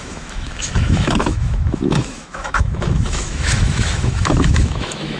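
BMW motorcycle top case being unlatched and its lid swung open, then its contents handled. There are several sharp clicks and knocks, the loudest about two seconds in, over a low rumble.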